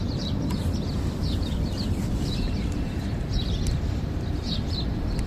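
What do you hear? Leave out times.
Small birds chirping.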